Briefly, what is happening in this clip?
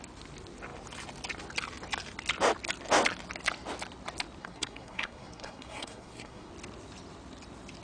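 Mini pig grazing, tearing and chewing grass.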